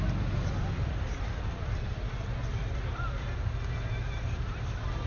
Bosporus tour boat and ferry terminal near the Galata Bridge